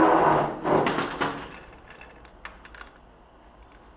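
Hands and tools working on an opened motorcycle cylinder head: rustling, scraping handling noise twice in the first second and a half, then a few faint, light metal clicks.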